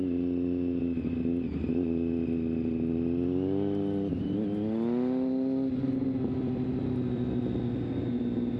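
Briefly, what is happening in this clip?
Triumph Street Triple 675's inline three-cylinder engine through an Arrow 3-2 exhaust with dB-killer, ridden hard: the revs climb and drop back several times as the rider accelerates, shifts and rolls off the throttle.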